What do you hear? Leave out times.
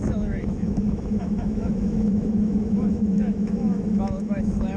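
Steady wind rush and road rumble on a camera mounted on a moving road bike, with a constant low hum, as the rider rolls along in a pack of racing cyclists.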